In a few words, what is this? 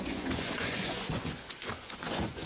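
handling noise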